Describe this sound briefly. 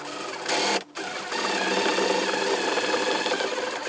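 DeWalt cordless driver running a screw into a table saw's height-adjustment handwheel: a few short bursts.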